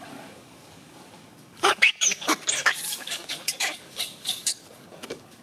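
A quick run of short, high-pitched animal squeaks and chirps, some sliding up or down in pitch, starting about two seconds in and lasting nearly three seconds.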